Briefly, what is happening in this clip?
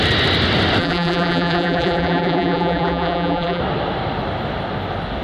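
Avro Vulcan XH558's four Rolls-Royce Olympus turbojets on landing approach, passing low overhead.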